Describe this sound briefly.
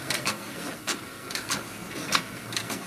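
HP DeskJet 2130 inkjet all-in-one printing a copy: the print carriage shuttles back and forth with rapid clicking as the sheet feeds through.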